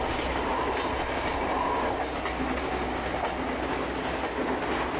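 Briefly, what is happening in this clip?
JR Shikoku 2000-series tilting diesel express train passing at speed: its diesel engines run under a dense rush of wheel noise, and the wheels clatter sharply over rail joints.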